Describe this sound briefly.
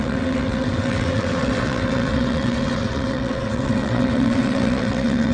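Freight train of tank cars rolling past at a grade crossing: a steady rumble of steel wheels on the rails, with a continuous droning hum running under it.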